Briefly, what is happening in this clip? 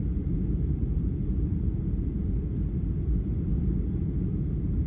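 Steady cabin noise inside a Boeing 737 airliner on its approach: an even, low rumble of engines and rushing air.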